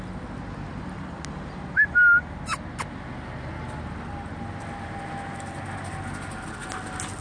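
A person whistling two quick notes about two seconds in, a short upward one then a brief held one, loud and close. Steady outdoor background noise lies underneath.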